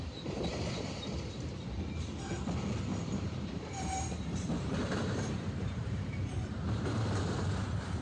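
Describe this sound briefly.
Freight train cars rolling past at close range: steel wheels running on the rails in a loud, steady rumble.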